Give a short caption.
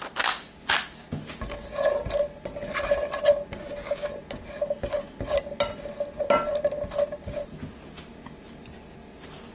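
Edamame beans being stirred in a stainless steel frying pan.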